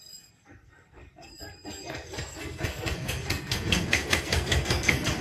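Rapid, even clattering of metal, starting about one and a half seconds in and growing louder.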